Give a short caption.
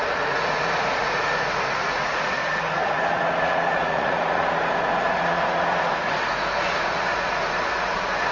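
Scania K230UB bus heard from inside the cabin while under way: the rear-mounted five-cylinder diesel and drivetrain running with a steady whine over rumble and body rattle.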